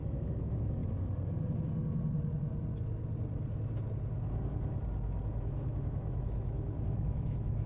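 Detroit Diesel 12.7 engine of a Freightliner Classic XL semi truck running steadily under way, heard from inside the cab as a steady low drone with road noise.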